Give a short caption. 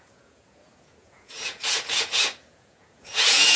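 Cordless drill working into wooden bench slats.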